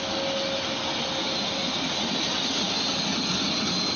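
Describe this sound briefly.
Sugarcane harvester running at work, cutting and chopping cane and loading it into a ten-wheel truck that drives alongside; the engines and chopping gear make a steady, dense machine noise with no breaks.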